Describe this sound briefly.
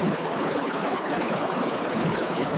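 Strong river current rushing steadily through a shallow, fast-flowing stream.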